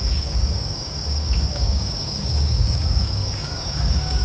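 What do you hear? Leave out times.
Steady high-pitched drone of insects in the forest, over a low uneven rumble.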